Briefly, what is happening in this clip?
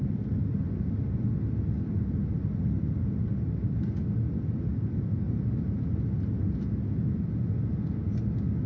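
Steady cabin noise of a Boeing 787-9 airliner in flight, heard inside the cabin by the wing: an even, deep rumble of airflow and engines, with faint steady whine tones above it and a few faint ticks.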